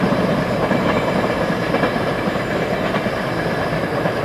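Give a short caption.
Container freight train's wagons rolling away on the rails: a steady rumble of wheels on track, fading slightly.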